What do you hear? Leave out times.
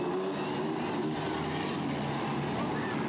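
Demolition derby mini trucks' engines running together as the trucks drive around the dirt arena, loud and steady.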